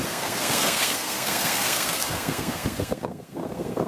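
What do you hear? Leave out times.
Ocean surf breaking and washing over rocks.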